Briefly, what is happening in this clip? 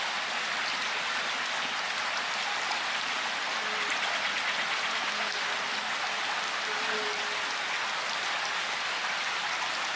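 Steady rushing hiss from a vehicle driving slowly along a grassy dirt lane, with no clear engine note.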